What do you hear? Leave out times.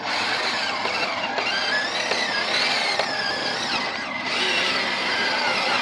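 Kyosho Blizzard RC snowcat's twin Traxxas Titan 380 brushed electric motors and gearing whining as the tracks churn through deep snow. The pitch rises and falls several times with the throttle, with a few short breaks.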